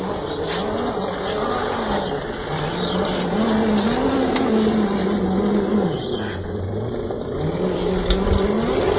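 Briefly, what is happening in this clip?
Electric drive motor and gearbox of a 1/10-scale SCX10 II–style RC rock crawler whining as it crawls, the pitch rising and falling again and again with the throttle.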